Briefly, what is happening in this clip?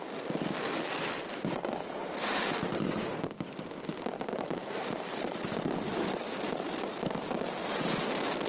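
Aerial fireworks firing in a rapid string: many sharp launch reports and bursts over a continuous hiss.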